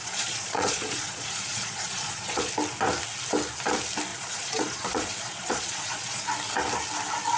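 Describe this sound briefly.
Crushed garlic and ginger sizzling in hot oil in a non-stick frying pan, with a steady hiss, while a spatula stirs them, scraping and knocking against the pan at irregular moments.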